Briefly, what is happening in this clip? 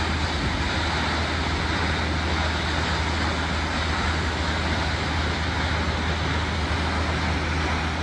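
Steady, even rush of falling water from Kegon Falls, a tall waterfall, with a constant low rumble underneath.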